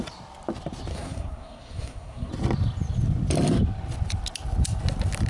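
Hands picking up and handling aluminium double pulleys and carabiners on a wooden board: scattered light clicks and knocks, with a louder knock about three and a half seconds in.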